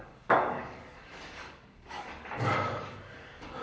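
A single sharp thump about half a second in, followed by quieter, indistinct sounds.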